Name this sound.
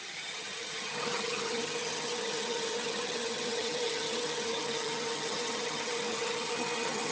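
vacuum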